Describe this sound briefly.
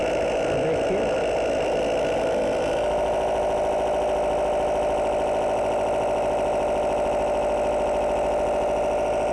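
12 V mini piston air compressor running with a steady mechanical hum and vibration while pumping into a motorcycle tyre; it is early in the fill, with no pressure showing on its gauge yet.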